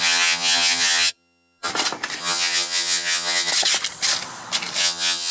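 Hand-sanding a BMX handlebar with a sanding pad: quick back-and-forth scratchy strokes, about five a second, with a short break about one and a half seconds in.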